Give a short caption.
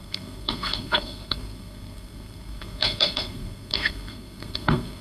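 Metal spoon stirring cottage cheese in a plastic tub. The spoon clicks and scrapes against the tub in several short clusters.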